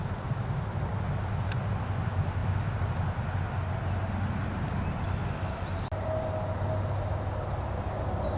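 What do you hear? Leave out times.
A steady low rumble throughout.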